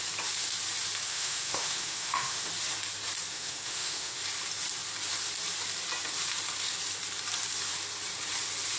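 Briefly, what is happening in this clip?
Chicken pieces and onions sizzling hard in hot oil in a frying pan while a wooden spatula stirs them. There are occasional sharp knocks of the spatula against the pan.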